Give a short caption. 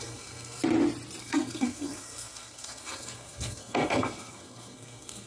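Stainless steel ladle knocking against the side of a stainless steel Salad Master pot while stirring.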